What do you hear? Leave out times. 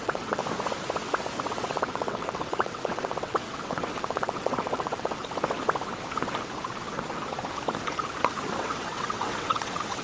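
Spinning reel being cranked to bring in a lure.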